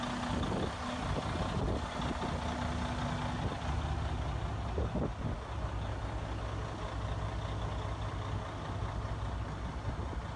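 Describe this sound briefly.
2016 Freightliner Cascadia's diesel engine idling steadily.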